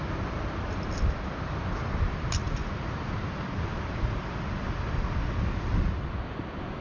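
Wind rumbling on the microphone over a steady rush of river water, with a few faint clicks.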